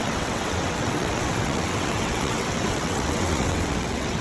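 Sea surf churning and breaking against dark rock cliffs in a narrow coastal inlet: a steady, unbroken rush of water noise.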